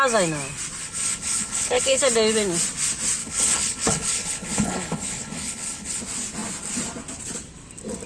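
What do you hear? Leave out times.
Small fish being scaled and cut on a boti, a curved blade on a stand: repeated scraping and rubbing of blade on fish.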